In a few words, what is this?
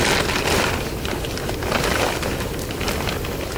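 plastic sheet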